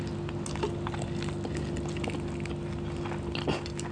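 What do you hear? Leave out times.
Close-miked eating with the hands: wet chewing and lip-smacking, with sticky squelches as curry-soaked rice and chicken are torn and mixed by hand.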